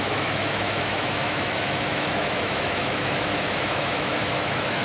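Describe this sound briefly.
1999 Ford Focus 1.8's engine running hard on a rolling road, with the rollers and wheels spinning.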